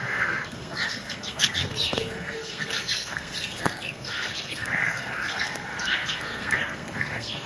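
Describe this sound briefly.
Budgerigars chattering and warbling without a break: a dense stream of short chirps and squeaks.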